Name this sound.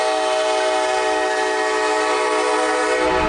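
train horn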